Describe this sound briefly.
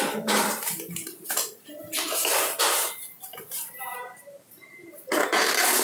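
Plastic packing wrap and foam sleeves on a new bicycle rustling and crinkling in irregular bursts as hands strip off the wrapping and unfasten the plastic cable ties.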